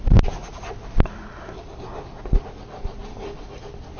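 Chalk writing on a chalkboard: two sharp taps of the chalk against the board in the first second or so and a softer one midway, with faint scraping strokes between.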